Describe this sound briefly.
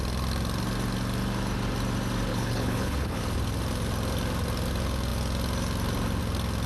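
Argo 6x6 amphibious ATV's engine running steadily as it drives.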